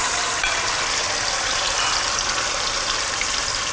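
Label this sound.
frying meat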